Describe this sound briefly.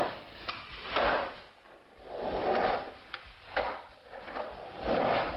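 Skateboard wheels rolling on concrete in swells, with several sharp wooden clacks of the board popping and landing.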